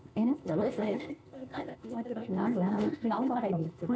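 Speech: voices talking in bursts with short pauses, in a language the transcript could not make out.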